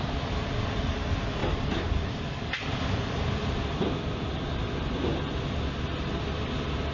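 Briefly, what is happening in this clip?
Steady engine rumble and hiss of vehicles and aircraft machinery on an airfield flight line.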